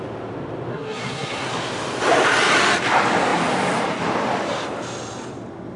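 High-pressure water jets from a PDQ LaserWash 4000 touchless car wash sweeping over the car, heard from inside the cabin. The spray swells to a loud hiss as it passes over the car about two seconds in, then fades away, over a steady background rumble from the wash.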